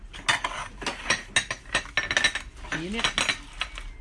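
Porcelain dishes clinking and knocking against each other and the table as they are handled and set down by hand, in a run of quick irregular chinks.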